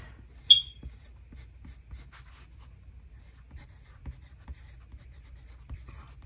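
A Faber-Castell Polychromos colored pencil scratching on hot-press cotton watercolor paper as a word is written, in a run of short, light strokes. A single sharp click sounds about half a second in.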